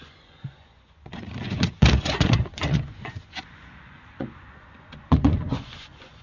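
Knocks and thuds of plastic storage boxes and a wooden bedside table being set down in a small car's boot, in two clusters with a few single knocks between.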